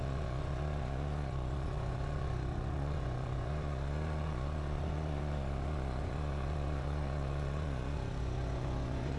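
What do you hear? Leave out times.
ATV engine running at a steady, even speed as the quad is ridden along a dirt trail, with a few light knocks now and then.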